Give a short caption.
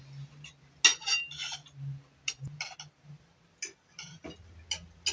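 Spoons and forks clicking and scraping on metal serving platters while eating.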